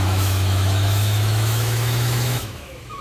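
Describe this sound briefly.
Heavily loaded cargo truck's diesel engine revving hard under load on a steep climb, with a loud hiss over a steady low drone.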